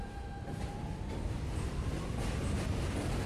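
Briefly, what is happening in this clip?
R160B subway train with Siemens propulsion pulling out of the station.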